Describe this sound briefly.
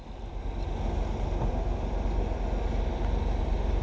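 Muffled low rumble of clothing and wind against a body-worn camera's microphone, with car traffic on a wet street.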